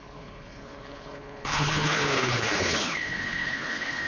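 Large quadcopter drone's propellers: a loud rush comes in suddenly about one and a half seconds in, its pitch sliding steadily down, then settling into a steady high whine.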